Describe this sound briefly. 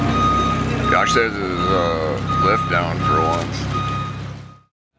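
Lamborghini Huracán STO's V10 engine running steadily at low revs as the car creeps away.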